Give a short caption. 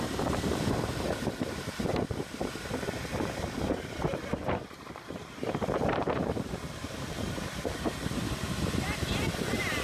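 Wind buffeting the microphone over road and engine noise from riding in traffic.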